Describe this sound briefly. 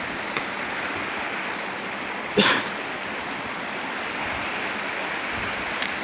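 A small river running, a steady rush of water.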